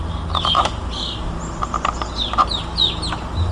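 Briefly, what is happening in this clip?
Small songbirds calling with many short, high chirps, often in quick runs, over a low background rumble.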